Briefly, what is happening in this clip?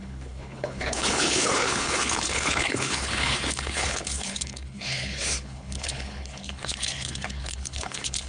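Close handling noise.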